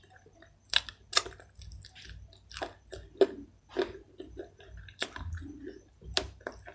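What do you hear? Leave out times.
Close-miked chewing of crunchy white calaba chalk (eko clay) with pink clay paste: irregular crisp crunches and soft, wet mouth sounds, a few crunches louder than the rest.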